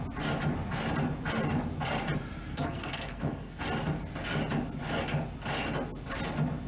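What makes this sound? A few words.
ratchet wrench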